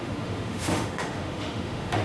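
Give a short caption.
Kitchen work sounds: about eight irregular sharp knocks and clinks of utensils, pans and a blade on a board, a couple with a brief metallic ring, over a steady rushing kitchen background noise.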